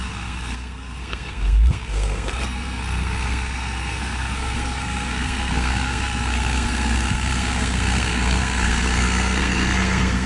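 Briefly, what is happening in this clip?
John Deere 2850 tractor's four-cylinder diesel engine running steadily under load while pulling an offset disc harrow.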